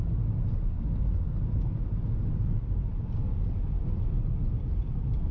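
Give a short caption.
Inside the cabin of a Mazda 5 with its 2.0 petrol engine running, driving over a rough, bumpy road: a steady low rumble of tyres and suspension, with many small knocks and rattles over the bumps.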